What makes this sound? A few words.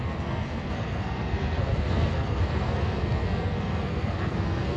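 freight train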